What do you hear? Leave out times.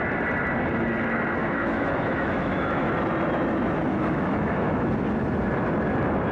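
Jet airliner's engines as it passes.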